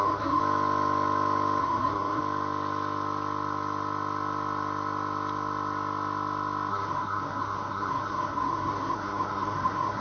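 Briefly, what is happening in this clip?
Steady electric hum of the hydroponic system's small pump, with a light watery hiss.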